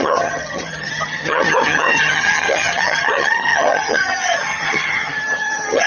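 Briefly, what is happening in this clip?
Domestic chickens clucking in runs of short calls, with a rooster crowing.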